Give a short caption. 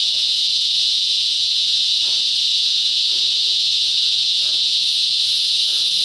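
Steady insect chorus, a continuous high shrill buzz.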